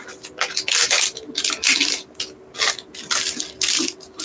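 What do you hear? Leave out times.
Plastic packaging crinkling and tearing as a small wrapped item is opened by hand, in irregular short rustles.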